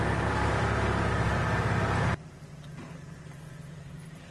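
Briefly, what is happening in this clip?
Loud, steady engine and drivetrain drone from inside an off-road vehicle driving a muddy trail.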